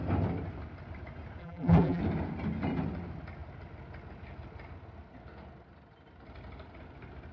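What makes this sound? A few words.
bricks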